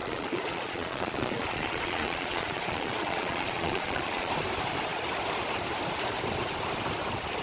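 Shallow, fast river flowing over rocks and gravel, heard close to the water surface: a steady splashing rush of water.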